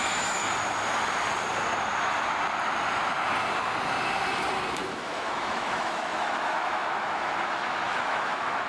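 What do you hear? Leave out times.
Motorway traffic.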